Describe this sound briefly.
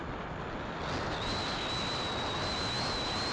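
Loud, distorted rushing noise of wind buffeting a small onboard camera's microphone.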